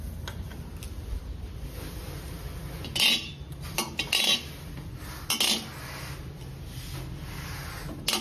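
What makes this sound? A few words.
wok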